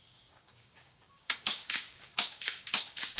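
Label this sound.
rifle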